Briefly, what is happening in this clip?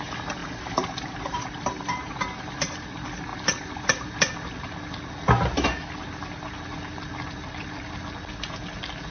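Pot of soup bubbling on a gas stove, with scattered clicks and knocks as chopped spinach is tipped in and stirred.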